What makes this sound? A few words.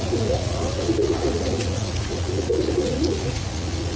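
dove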